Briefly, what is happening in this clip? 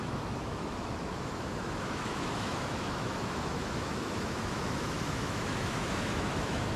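Ocean surf breaking and washing up a sandy beach: a continuous rushing that swells and eases as the waves come in.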